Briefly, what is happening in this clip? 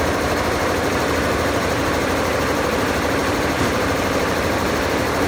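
Kirloskar KCX3 reciprocating ammonia refrigeration compressor running steadily, loud and even.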